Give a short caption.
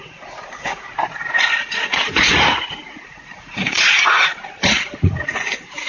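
Grappling on tatami mats: bodies and clothing scuffling and shifting, with irregular sharp thumps of limbs and bodies against the mat. Brief grunts or voices come in between.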